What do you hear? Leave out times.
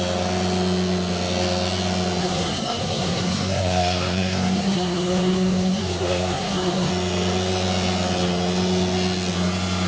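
Angle grinder motor driving a sanding drum as a spindle sander, running steadily at high speed with a constant hum, while the edge of a chipboard board is sanded against the spinning drum. The tone shifts a little a couple of times as the board is pressed on.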